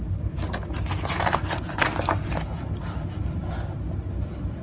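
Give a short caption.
Glossy magazine pages rustling as they are turned and handled, in two spells.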